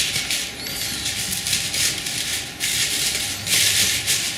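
Crepe-paper flowers rustling and crinkling as they are handled and set into a vase, in three short spells of rustle, with a faint high squeak about a second in.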